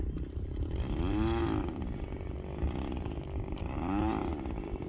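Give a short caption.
DLE 20cc single-cylinder two-stroke gasoline engine of a 2 m RC airplane idling while the plane taxis on the ground.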